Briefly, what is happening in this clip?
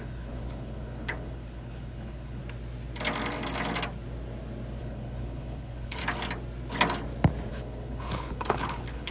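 Thin stream of old red antifreeze trickling from a radiator drain into a foil pan, broken by several short bursts of handling clatter as a wire is worked into the blocked drain on the other side.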